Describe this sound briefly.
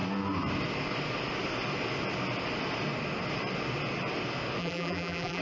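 Steady hiss of a camera recording.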